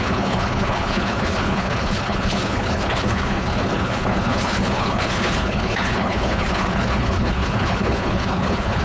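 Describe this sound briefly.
A Ganz articulated tram hauling a coupled Combino NF12B tram, rolling slowly on rails.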